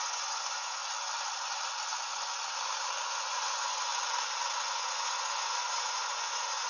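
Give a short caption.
Simulated twin Rolls-Royce Merlin engine sound of a de Havilland Mosquito running, played through the small speaker of a scale model's sound module.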